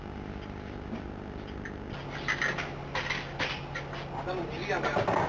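A city bus engine idling with a steady low hum, its pitch shifting slightly about one and a half seconds in. From the middle on there are people talking in the cabin, and a sharp knock near the end is the loudest sound.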